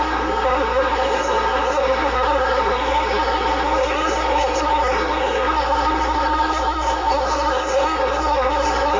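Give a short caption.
Steady electrical mains hum: a buzzing drone of several layered tones that does not change, with faint hiss above it.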